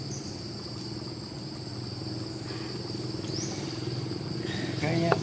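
Steady high-pitched drone of forest insects, with a couple of short rising chirps above it.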